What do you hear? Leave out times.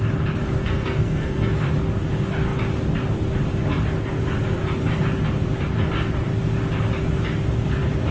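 Portable electric cement mixer running, its drum turning and concrete rattling and tumbling inside over a steady motor hum.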